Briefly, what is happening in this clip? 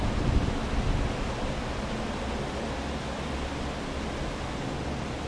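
Several water-damage drying fans (air movers) and dehumidifiers running together, giving a steady rush of blowing air.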